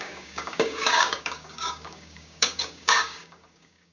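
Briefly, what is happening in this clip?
Metal spoon scraping and clanking against a pressure cooker pot as cauliflower and potatoes are stirred and fried (the bhuna stage of aloo gobhi), in repeated uneven strokes.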